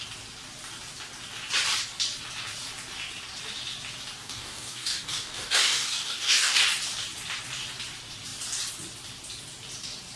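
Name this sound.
shower water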